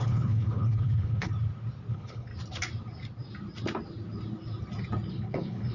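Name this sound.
rooster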